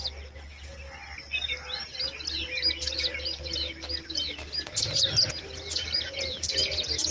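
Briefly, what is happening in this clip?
Pipit nestlings begging.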